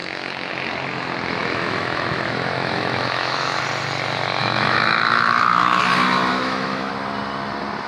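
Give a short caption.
The KA Harina passenger train running past close by: a continuous rolling rumble of its coaches on the rails, swelling and fading several times as the train goes by.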